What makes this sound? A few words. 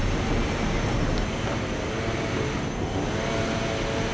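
ambient noise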